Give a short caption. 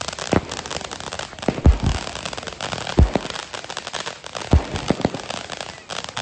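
Fireworks display: a continuous crackling.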